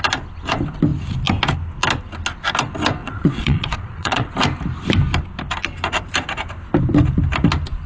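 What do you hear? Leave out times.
Hand ratchet wrench clicking in short strokes as it tightens the lock nut holding a garden tractor seat.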